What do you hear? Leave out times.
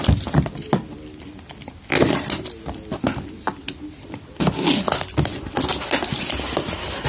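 Plastic shrink-wrap on a sealed trading-card hobby box being cut open and torn off, crinkling and crackling.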